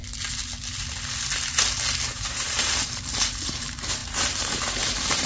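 Pink tissue paper being unwrapped by hand, crinkling and rustling continuously with many sharp little crackles.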